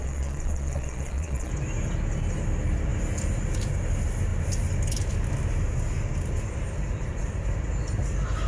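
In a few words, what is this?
car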